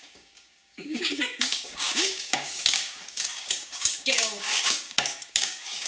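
Excited, mostly wordless voices and short cries, broken by several sharp knocks and clatters of things set down on a kitchen counter.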